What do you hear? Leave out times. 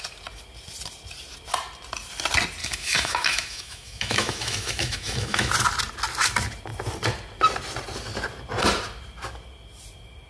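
A cassette tape and its clear plastic case being handled: scattered plastic clicks and taps, and the folded paper insert rustling as it is taken out and opened.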